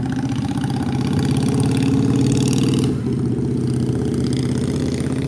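A motor vehicle engine running close by, a steady low hum that grows louder toward the middle and changes abruptly about three seconds in.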